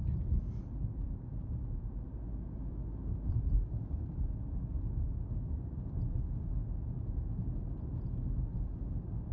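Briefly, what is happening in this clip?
Car driving, heard from inside the cabin: steady rumble of tyres on the road and engine.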